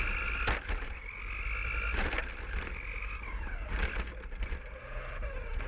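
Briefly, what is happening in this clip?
RC car's motor and gears whining from the onboard camera, the pitch climbing each time it accelerates and dropping as it slows, over and over, with scattered knocks from the chassis.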